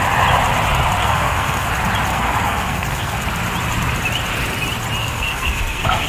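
Outdoor ambience: wind rumbling steadily on the microphone, with a few faint bird chirps in the second half.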